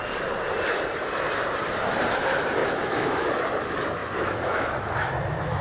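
Fighter jet engines running as the aircraft land and roll out on the runway: a loud, steady jet noise.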